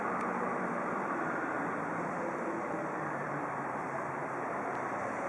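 Steady outdoor background rumble that starts abruptly just after the opening and holds level throughout, with no distinct events.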